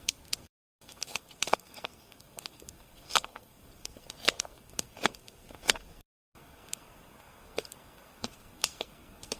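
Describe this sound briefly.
Wood campfire burning damp wood, crackling with sharp, irregular pops and snaps.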